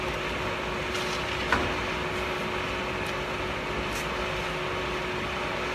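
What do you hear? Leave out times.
Steady machine hum with a faint, even whine from running CNC router equipment, and a few light knocks as a wooden board is handled on the router's table.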